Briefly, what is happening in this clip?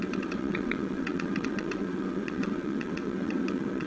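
Remote-control buttons clicking in quick runs of presses as the channel list is scrolled, over a steady low hum.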